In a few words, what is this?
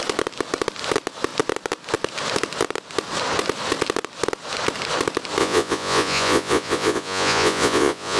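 fireworks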